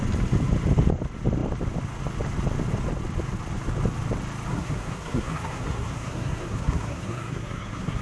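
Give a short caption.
Motor vehicle engine running steadily.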